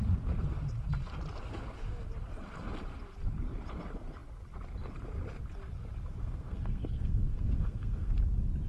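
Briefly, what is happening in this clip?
A hippopotamus wading into a waterhole.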